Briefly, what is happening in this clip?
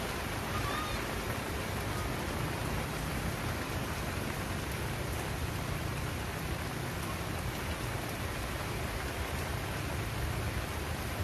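Kovea butane canister camping stove burning with a steady hiss under an aluminium moka pot while the coffee brews up, over a low steady rumble.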